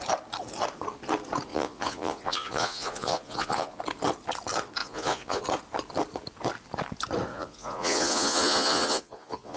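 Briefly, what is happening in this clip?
Close-miked eating sounds of spicy instant noodles with napa cabbage kimchi: a quick, dense run of crunching and chewing.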